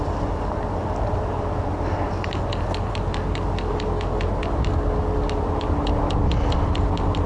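Steady outdoor noise of a person moving along a trail through dry brush. From about one and a half seconds in, a faint, rapid run of high ticks comes at roughly four or five a second.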